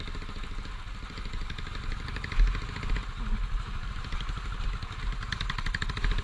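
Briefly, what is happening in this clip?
Royal Enfield motorcycle running steadily on a rough dirt track, heard from an onboard camera, with a few sharp knocks along the way.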